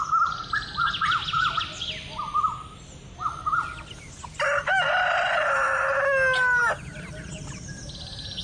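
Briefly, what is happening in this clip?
Farm animal sounds.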